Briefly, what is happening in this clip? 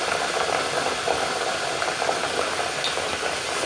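Sliced vegetables deep-frying in a pot of hot oil: a steady sizzle with scattered small pops, mixed with the bubbling of a pot of rice boiling alongside.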